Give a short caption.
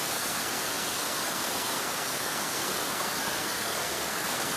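A river in flood after heavy rain, its muddy water rushing over rapids in a loud, steady, unbroken rush.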